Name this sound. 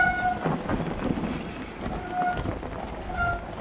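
bike brakes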